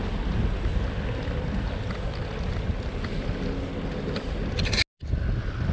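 Wind buffeting the microphone, heard as a steady low rush. The sound cuts out completely for a moment about five seconds in.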